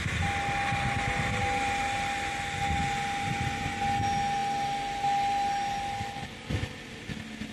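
Lexus ES 350's 3.5-litre V6 started and running at idle after a fresh oil and filter change, heard from inside the cabin. A steady high tone sounds over it from about half a second in for some six seconds.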